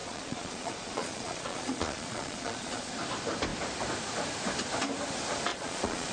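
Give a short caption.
Narrow-gauge steam train on the move, heard from aboard a carriage: a steady hiss of steam over the rattle of the carriage on the rails.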